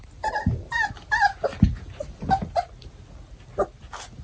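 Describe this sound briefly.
Young sighthound puppies giving short, high yips and whimpers as they play, in two clusters of calls with a pause between.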